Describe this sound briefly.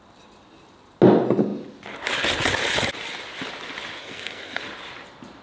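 Whole vegetables being tossed in a large bowl.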